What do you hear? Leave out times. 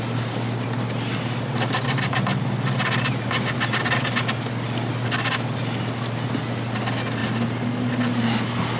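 Graphite pencil scratching faintly on drawing paper in short runs of sketching and shading strokes, over a steady low hum.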